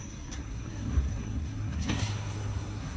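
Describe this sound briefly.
Automated side-loader recycling truck running steadily.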